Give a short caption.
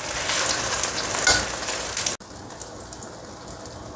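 Beaten egg frying in oil in a stainless steel wok, with a metal spatula scraping and tapping the pan now and then.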